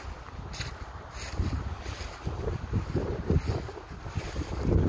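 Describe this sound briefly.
Wind buffeting the phone's microphone in irregular gusts.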